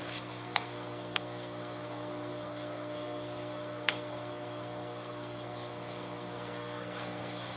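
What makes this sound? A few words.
mains hum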